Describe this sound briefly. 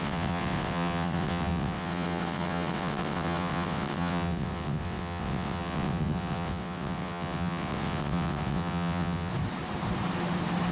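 Amtrak Silver Star passenger train moving past at close range: a steady low hum over continuous train rumble.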